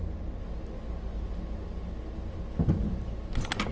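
A few quick small clicks of a little metal charm loop and chain being handled and pried at, near the end, after a short low thump about three seconds in, over a steady low hum.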